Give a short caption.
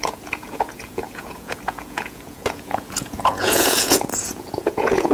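Close-miked eating of fresh figs: chewing and biting with many small wet mouth clicks.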